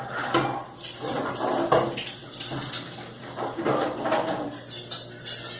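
Kitchen tap water splashing into a sink in uneven surges, with a few sharp knocks.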